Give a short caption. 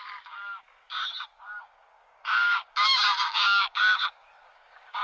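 A flock of wild geese calling: a dense run of overlapping honks.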